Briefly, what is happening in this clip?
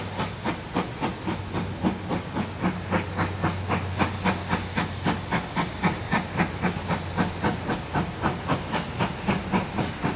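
GWR Manor class 4-6-0 steam locomotive No. 7820 Dinmore Manor hauling a short goods train.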